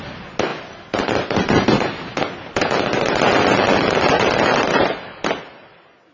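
Aerial fireworks bursting: a handful of separate sharp bangs, then a dense, rapid run of reports for about two seconds, and one last bang. The sound then fades out to silence shortly before the end.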